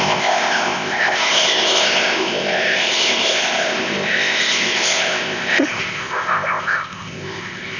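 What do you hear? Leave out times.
ATV engine revving hard, its pitch rising and falling over and over as the quad spins on snow and ice.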